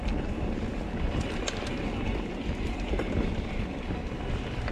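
Hardtail mountain bike ridden along a rough trail: steady rumble of wind on the microphone and tyres on the ground, with the bike rattling and a few sharp clicks.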